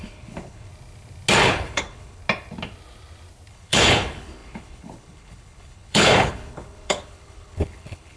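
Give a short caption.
Hammer blows on a steel bar driver, tapping a front input shaft bearing down into the aluminium front housing of an NP208 transfer case until it sits flush.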